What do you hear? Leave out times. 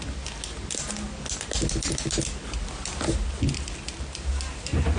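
Handling noise close to the microphone: scattered light clicks and taps.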